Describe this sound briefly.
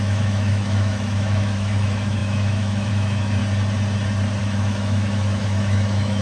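Arçelik 7103 Y front-loading washing machine running its wash, a steady low motor hum.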